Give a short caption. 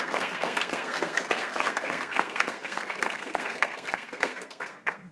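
Audience applauding steadily.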